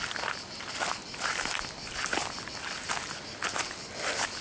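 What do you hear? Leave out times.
Footsteps through tall grass and brush, each step a short crisp swish of stalks and leaves.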